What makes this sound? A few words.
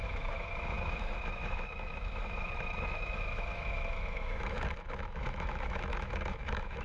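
RC car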